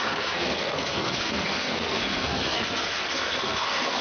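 Demolition of a multi-storey building: a continuous crunching, crackling clatter of rubble breaking and falling.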